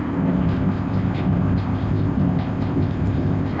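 Steady low background hum and hiss with no distinct events, and a brief spoken word at the very end.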